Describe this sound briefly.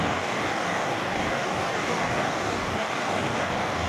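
Waterfall and rushing mountain-stream water pouring into a rocky pool: a steady, unbroken rush of water.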